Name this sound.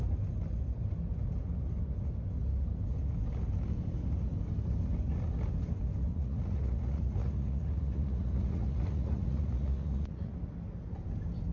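car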